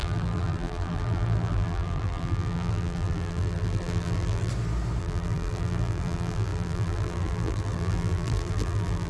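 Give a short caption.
Outboard engines of a fishing boat under way, running with a steady low drone.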